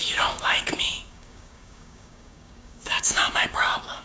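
A person whispering in two short bursts: one about a second long at the start, the other about three seconds in.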